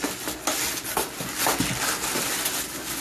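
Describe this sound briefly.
Packing paper rustling and a cardboard box being handled while a paper-wrapped potted plant is lifted out, with several dull knocks and bumps along the way.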